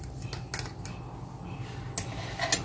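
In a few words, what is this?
spoon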